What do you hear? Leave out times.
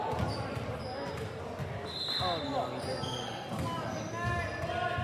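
Indoor basketball game: voices calling out across the gym and a basketball bouncing on the hardwood court, echoing in the large hall.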